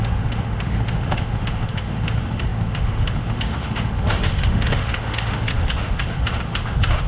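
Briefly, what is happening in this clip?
Engine idling steadily.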